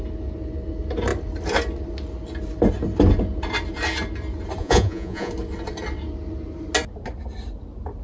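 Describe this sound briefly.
Metal parts of an old hurricane oil lantern being handled and taken apart with a screwdriver: scattered clinks, knocks and scrapes of thin metal against metal and the table.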